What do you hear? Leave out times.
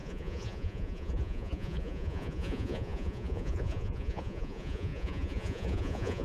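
Seawater lapping and sloshing against rocks at the water's edge, a steady wash flecked with small splashes.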